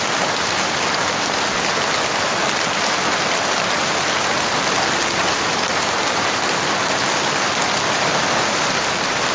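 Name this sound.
rain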